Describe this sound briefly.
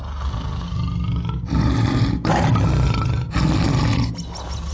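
A lion roaring, a series of loud deep roars and shorter grunts that grow softer.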